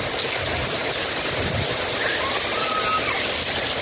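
Heavy rain pouring down, an even, steady hiss of water.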